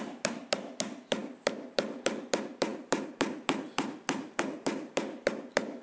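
White rubber mallet beating a carpet edge into a metal nap lock (bend-over bar), steady blows about three a second, closing the bar down to clamp the carpet at the doorway. The blows stop shortly before the end.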